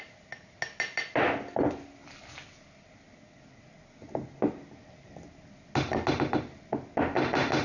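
A glass mug and a steel pot clinking and knocking as cooked rice is scooped with a rice paddle and measured out. There are several sharp clinks at first, a quiet pause with a couple of knocks, then a quick run of clinks near the end.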